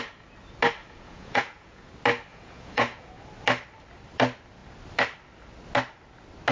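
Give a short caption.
Mallet blows on the top of a metal fence post.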